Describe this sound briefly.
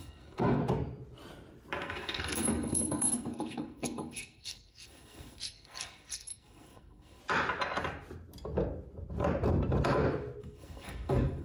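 Steel mounting bolts clinking and a Central Forge 6-inch swivel bench vise clunking and scraping on a wooden workbench top while it is worked down over the bolts. Irregular metal knocks.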